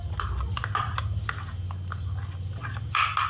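A kitchen utensil scraping and clinking against a glass mixing bowl as thick cake batter is scooped out into a baking tin. There is a run of light taps, two sharper clinks near the end, and a steady low hum underneath.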